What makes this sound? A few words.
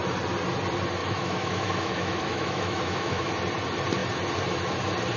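frying onions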